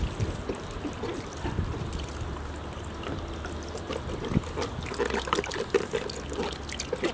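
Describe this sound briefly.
Water poured from a clay jug trickling over tomatoes and peppers into a metal basin as they are rinsed by hand.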